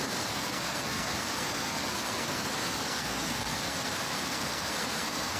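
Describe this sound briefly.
Steady rushing of a stream, an even hiss without breaks.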